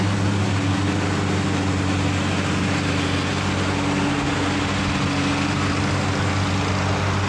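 A steady motor drone with an even pitch and no change in speed.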